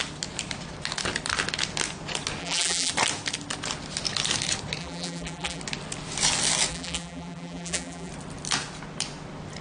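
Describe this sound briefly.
Scattered light clicks and taps of a small wooden fork on a wooden plate while cake is eaten, over a steady low hum.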